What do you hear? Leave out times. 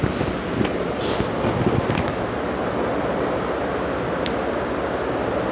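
Steady room hiss with a few sharp knocks and clicks.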